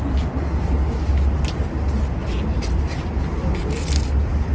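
Steady wind rumble on the microphone, with a few faint short clicks.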